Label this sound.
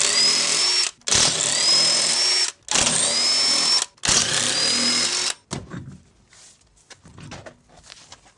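impact wrench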